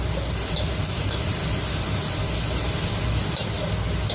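Ground spice paste and dried shrimp sizzling in hot oil in a pan, stirred with a spatula that clicks against the pan a few times. A steady low hum runs beneath the sizzle.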